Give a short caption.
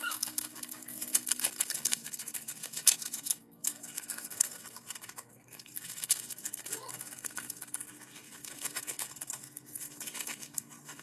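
A knife scraping the scales off a whole fish on a concrete floor.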